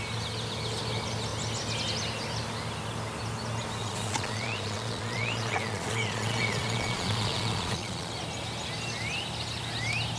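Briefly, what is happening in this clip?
Songbirds singing in a morning chorus, repeated phrases of quick slurred whistles, over a steady low hum, with a few brief louder sounds.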